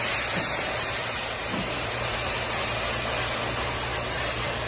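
Water hitting hot curry paste in a frying pan, hissing and sizzling in a burst of steam, loudest at first and dying down steadily as the water heats up.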